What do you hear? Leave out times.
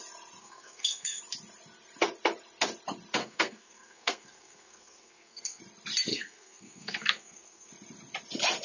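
Scattered knocks and clicks of tools and metal parts being handled while a bumper is fitted.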